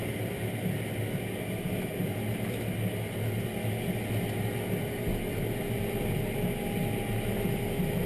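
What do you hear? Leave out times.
Engine of a tractor pulling dirt pans (scrapers), running loud and steady, heard from inside the cab.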